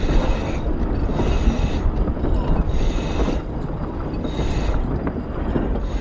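Crew hoisting a sail on a Clipper 70 yacht: the halyard is hauled in repeated pulls about once a second, rope running through the mast blocks with a ratcheting rasp each pull, over a steady rumble of wind and water.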